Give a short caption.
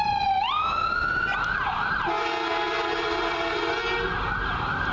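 Fire rescue vehicle's siren: a short fast yelp.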